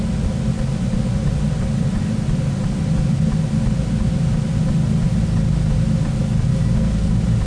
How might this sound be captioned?
Sound effects > Vehicles
20250612-00h25 Albi Mosquito spray van - H2n XY letterbox
Subject : A truck spraying pyrethroid in the street due to someone having had the dengue fever in the area by an asian tiger mosquito. Recorded from the inside of a letterbox. Date YMD : 2025 June night if 11-12 starting 00:25 (truck passes in front near 00:57) Location : Albi 81000 Tarn Occitanie France. Hardware : Zoom H2n XY mode. Weather : Clear sky, no wind. Processing : Trimmed and normalised in Audacity. Notes : There’s a parallel recording using a Zoom starting/finishing exact same time.
2025, Altopictus, field-recording, night, pyrethroid, spray, spraying, street, Tarn, truck, XY, Zoom-brand